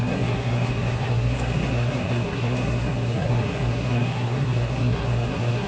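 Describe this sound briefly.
Steady low machine hum of kitchen equipment, with faint wet squishing and a few light clicks as a hand mixes raw shrimp with salt and pepper in a stainless steel bowl.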